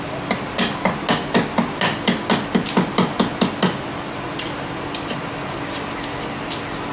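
Wooden spatula knocked upright against a tree-stump block: about fourteen quick wooden knocks, roughly four a second, then two more near the end.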